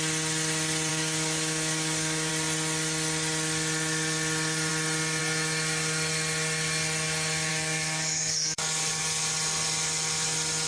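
A CNC glass working center's spindle grinding the edge of a glass panel under coolant spray: a steady, even hum over a wet grinding hiss. The sound breaks off for an instant about eight seconds in.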